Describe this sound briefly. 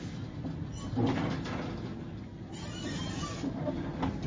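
Goods wagons of a slow freight train rolling past, wheels clattering over the rail joints with sharp clanks from couplings and buffers.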